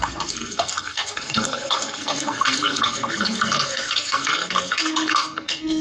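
Metal spoon stirring quickly in a steel tumbler, clinking rapidly against its sides as condensed milk is dissolved in hot water. The clinking pauses for about a second near the end.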